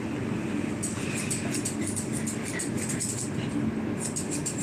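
Grooming scissors snipping a Shih Tzu's ear fur in a quick, quiet series of small crisp snips. They start about a second in and pause briefly near four seconds.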